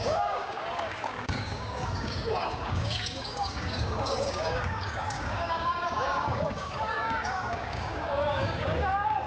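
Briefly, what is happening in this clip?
Live basketball game in a large sports hall: a basketball bouncing on the court among players' and onlookers' voices, which carry on without a break.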